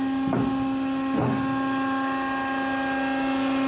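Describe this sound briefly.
Horizontal band saw running under power.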